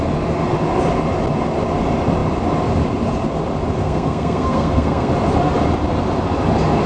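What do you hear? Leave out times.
Running noise of an ABB X10p electric railcar at speed, heard from inside the carriage.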